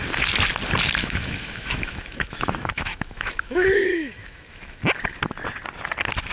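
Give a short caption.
Breaking wave's whitewater rushing and splashing over a camera mounted at water level on a surfboard: a steady hiss of rushing water.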